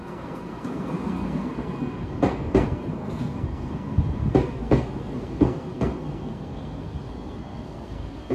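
Chichibu Railway 7500 series electric train pulling into a station, its wheels rumbling steadily and clacking over the rail joints in pairs as each bogie passes.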